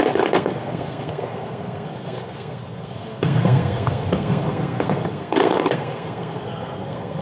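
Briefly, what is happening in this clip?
Aerial firework shells going off in a display, one after another.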